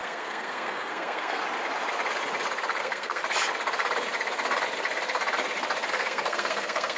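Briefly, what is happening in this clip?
Vintage diesel double-decker buses pulling away and driving past, one after the other.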